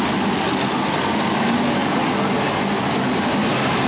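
Many BriSCA F1 stock cars' V8 engines running flat out together as the pack races past, a steady, dense mixed engine drone.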